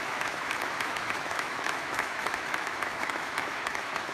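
A crowd applauding steadily, with sharp individual claps from someone close by standing out from the mass of clapping.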